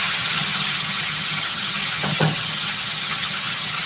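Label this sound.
frying food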